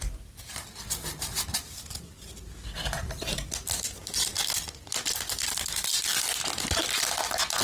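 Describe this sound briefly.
Foil wrapper of a Yu-Gi-Oh! booster pack crinkling and being torn open by hand.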